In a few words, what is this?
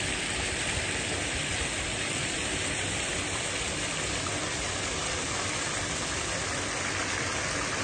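rushing noise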